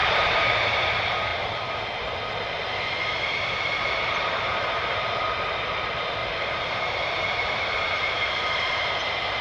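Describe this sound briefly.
F-35 Lightning II fighter's single Pratt & Whitney F135 jet engine whining steadily at taxi power, a high whistle over a rushing noise.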